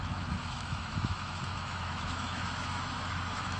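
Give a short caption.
Farm machinery engine running steadily in the distance.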